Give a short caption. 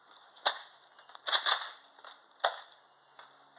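Toy foam-dart blasters firing.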